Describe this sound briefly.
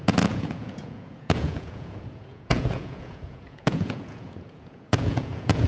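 Aerial fireworks shells bursting one after another.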